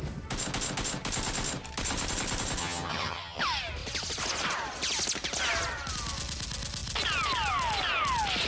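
Rapid automatic gunfire starting just under half a second in, with falling whistling tones over it from about three and a half seconds in.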